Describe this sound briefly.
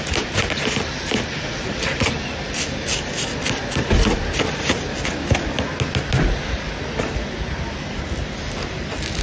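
A small hand tool clicking and knocking in a cactus planter as a plant is dug out.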